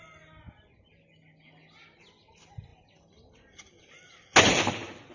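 A homemade pipe pistol, lit at its touch hole with a lighter, fires once with a single sharp bang about four seconds in, the report dying away over about half a second. Small birds chirp faintly before it.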